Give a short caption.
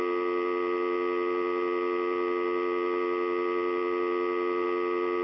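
Telephone dial tone recorded on an answering machine's incoming-message cassette, played back: a caller has hung up without speaking and the line's dial tone was recorded. A short beep opens it.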